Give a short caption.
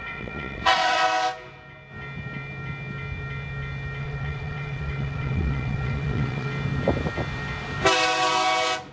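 Level crossing warning bell ringing steadily while a TasRail diesel locomotive approaches hauling a loaded freight train.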